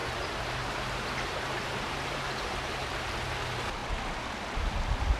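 Shallow stream running over rocks, a steady rushing of water. About four and a half seconds in, wind buffets the microphone with a low rumble, and then the sound cuts off abruptly.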